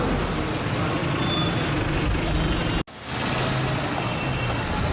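Steady street and traffic noise around a roadside car wash, with a faint low engine hum. It cuts out abruptly for an instant about three seconds in, then resumes.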